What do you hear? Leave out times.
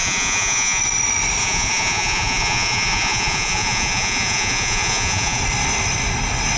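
F/A-18 jet engines whining steadily on a carrier flight deck.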